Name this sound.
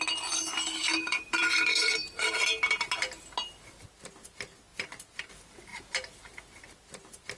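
exhaust pipes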